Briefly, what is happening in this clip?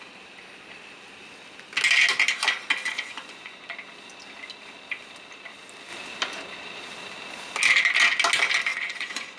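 Ice cubes clinking and rattling against a stainless mesh strainer and a plastic bowl of ice water as the strainer is stirred through it to chill blanched clam.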